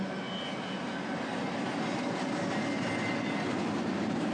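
Double-stack intermodal freight train's well cars rolling past close by: steady rumble of steel wheels on the rails, growing a little louder after the middle.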